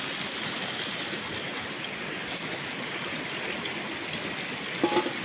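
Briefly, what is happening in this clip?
River water rushing and flowing steadily.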